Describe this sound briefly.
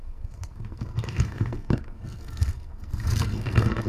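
Hand-played slime: sharp clicks and pops as fingers press into slime packed with foam sponge pieces.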